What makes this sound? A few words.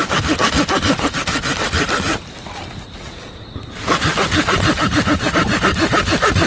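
hand saw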